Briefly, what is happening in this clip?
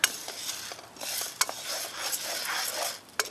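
Wooden spoon stirring dry oat groats as they toast in a pan, the grains scraping and rattling across the pan, with a few sharp clicks along the way.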